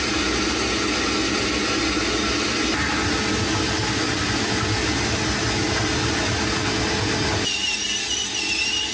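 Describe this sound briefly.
Wet/dry vacuum running steadily, sucking standing water out of a washer tub that won't drain.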